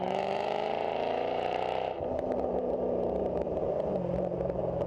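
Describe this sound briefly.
Exhaust of a 2008 Ford Mustang GT's V8 through GT500KR/FR500S mufflers, heard at the tailpipe while driving.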